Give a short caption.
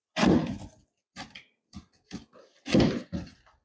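Cardboard box being opened by hand, with the tape pulled loose and the flaps scraping and rustling open in several irregular bursts.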